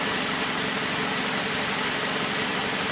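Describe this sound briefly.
High-speed braiding machines running, their bobbin carriers circling: a loud, steady mechanical noise with a constant hum and a faint high whine held throughout.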